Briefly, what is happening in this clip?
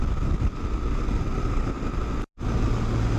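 Motorcycle ride at a steady cruise: wind rushing over the rider-mounted microphone with the BMW R1200GS's boxer-twin engine running underneath.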